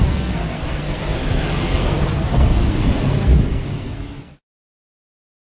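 Wind buffeting an action camera's microphone outdoors: a steady rushing noise with an uneven low rumble. It cuts off to silence about four seconds in.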